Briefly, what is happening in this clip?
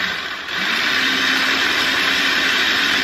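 Food processor motor whirring as it purées tomato sauce, run in bursts, its pitch rising as each burst starts and falling as it is let go. There are two long runs, a brief full stop, a few quick pulses.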